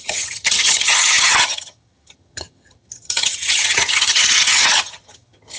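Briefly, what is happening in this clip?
A dried slime film being peeled off plastic and ceramic dishes, a crackly ripping and crinkling as the film lifts away from the surface. It comes in several separate bursts with short quiet gaps between them.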